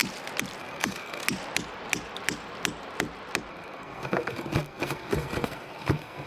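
Hammer tapping a plastic sap spout into a sugar maple's taphole to seat it: a run of light, even taps about three a second, then a few irregular knocks near the end.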